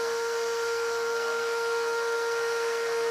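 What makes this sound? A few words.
thickness planer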